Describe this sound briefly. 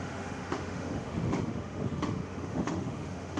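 An engine runs steadily with a low hum.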